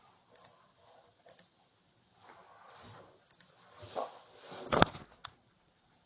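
Sharp clicks of computer controls being worked to end a video call, several in quick pairs, with soft rustling; a heavier thump about four and a half seconds in.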